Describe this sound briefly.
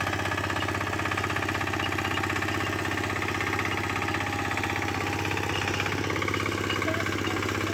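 Walk-behind rotary power tiller's engine running steadily under load as its tines churn the soil, with an even, unbroken drone.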